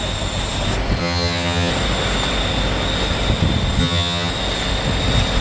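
Heavy lifting machinery running with a steady low rumble and a steady high-pitched whine.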